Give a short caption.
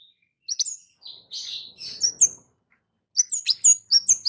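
Orange-headed thrush (kemade) singing hard: rapid runs of short, sharp, high 'cit' chirps in bursts, mixed with scratchy twittering, with brief pauses between phrases.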